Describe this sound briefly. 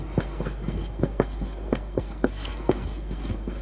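Marker pen writing on a whiteboard: a quick, irregular run of short strokes and taps of the tip as letters are written.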